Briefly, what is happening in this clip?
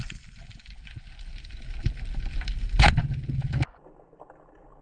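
Water sloshing and gurgling around a dive camera in the sea, with a dense crackle of small clicks.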